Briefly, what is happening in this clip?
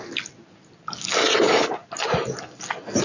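Eating rice and dal by hand from a steel plate: fingers mixing the rice, and chewing, in irregular bursts with many short clicks and knocks.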